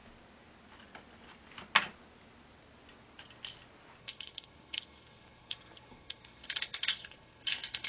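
Handling noise from a tablet being carried by hand: scattered clicks and taps, then quick runs of clicking about seven and eight seconds in.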